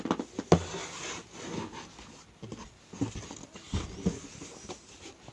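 Handling noises from a small whiteboard and marker pens: irregular knocks and clicks mixed with short stretches of scraping and rubbing as the board is moved and tilted.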